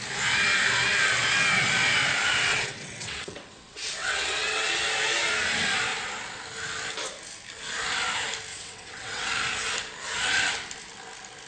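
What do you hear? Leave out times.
Electric drive motor and plastic gearing of a remote-controlled Fischertechnik buggy, whining and grinding as it drives.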